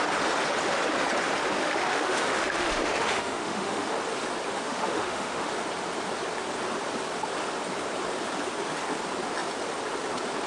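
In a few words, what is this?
stream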